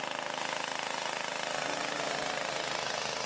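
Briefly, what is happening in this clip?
Small petrol-engine water pump running steadily, with water rushing down a sluice box.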